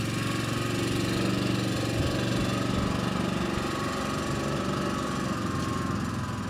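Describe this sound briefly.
Small engine running steadily at a low idle.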